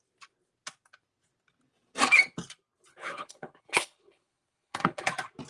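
Sliding-blade paper trimmer cutting the edge off a strip of cardstock: a short scraping cut about one and a half seconds in. It is followed by more scraping and paper rustling, one sharp click, and then a longer burst of handling noise near the end.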